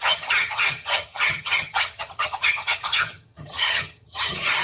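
Stirring a thick flour-and-oil mixture in a pot: a rhythmic scraping of about four strokes a second, breaking off briefly a little past three seconds, then a few slower strokes.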